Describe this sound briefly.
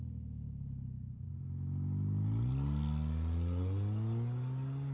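Kia Cerato's tuned sport exhaust, fitted with a remote-controlled vacuum valve, as the car accelerates away.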